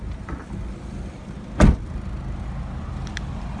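A single loud slam about two seconds in: the rear liftgate of a 2017 Nissan Rogue S being shut.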